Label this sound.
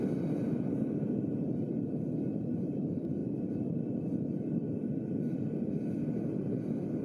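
furnace burner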